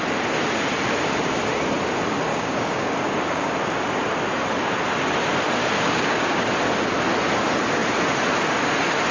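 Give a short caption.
Ocean surf on a sandy beach.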